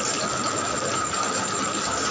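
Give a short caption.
Okra pieces frying in oil in a steel kadai, sizzling steadily.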